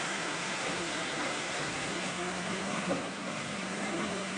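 Crawler bulldozer's diesel engine running steadily under load as it pushes a semi truck stuck in the mud, with one brief knock about three seconds in.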